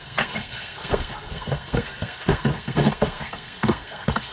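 Irregular light knocks and clatter of kitchen items being handled during cleaning, about a dozen in a few seconds.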